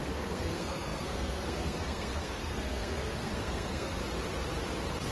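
Steady rush of white water from a rocky river and small waterfall.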